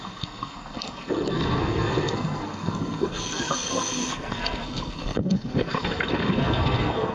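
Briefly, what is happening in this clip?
Scuba diver breathing through a regulator underwater, about five slow breaths: a short hiss on each inhale and a longer rush of exhaust bubbles on each exhale.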